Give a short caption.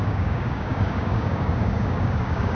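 Steady low rumbling background noise.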